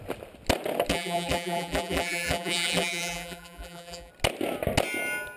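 A Glock 9mm pistol firing a string of about nine shots, several in quick pairs, with a pause of about a second and a half before the last two. A thin metallic ring hangs on after the shots around the third second.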